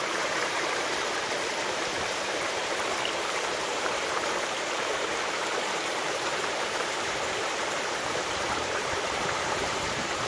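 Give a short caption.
Mountain torrent running over rocks and shallow riffles, a steady rushing of water.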